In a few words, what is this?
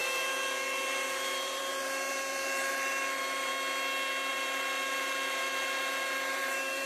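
electric planer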